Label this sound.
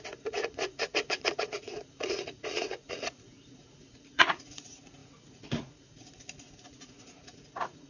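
plastic container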